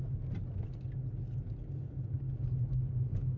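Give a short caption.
Steady low rumble of a car's engine and tyres, heard from inside the moving car.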